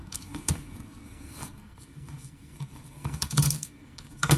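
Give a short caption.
Light, scattered clicks and scrapes of a small screwdriver backing screws out of small circuit boards on a cassette recorder's plastic front panel, and of the boards being handled.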